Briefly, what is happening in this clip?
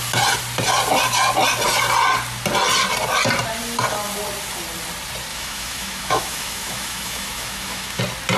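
Eggs scrambling and sizzling in a frying pan, a metal spoon scraping and stirring them in quick strokes.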